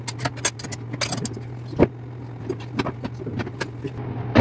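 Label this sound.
table saw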